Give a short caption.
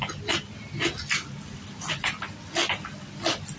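Close-miked mouth sounds of eating with the hands.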